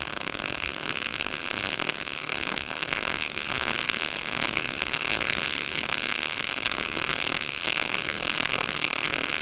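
Short-circuit MIG welding arc laying a fillet weld on 10-gauge (1/8 inch) material at 17.5 volts and 200 inches a minute wire feed: a steady, even arc noise.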